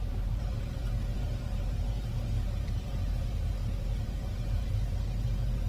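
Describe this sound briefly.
A steady low hum with a constant hiss, like a machine running.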